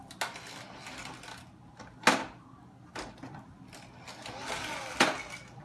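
Toy fire engine being handled and moved on a wooden floor: scattered plastic clicks and knocks, the loudest about two seconds in.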